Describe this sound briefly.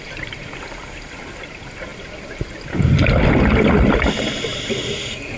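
Scuba diver breathing through an open-circuit regulator underwater.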